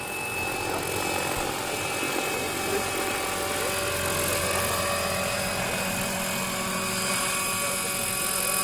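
Radio-controlled scale Bell 212 model helicopter in flight: a steady whine from its drive over the rotor noise, growing gradually louder.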